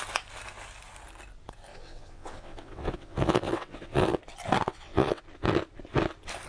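Crushed ice being bitten and crunched close to the microphone, about two sharp crunches a second from around three seconds in. Before that, a plastic spoon scrapes and clicks through the ice in a glass bowl.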